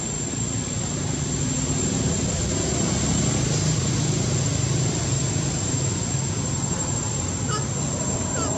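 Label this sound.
background rumble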